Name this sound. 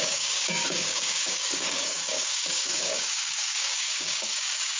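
frying meat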